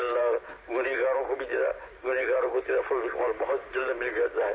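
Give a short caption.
A man's voice speaking continuously, leading a supplication in Urdu.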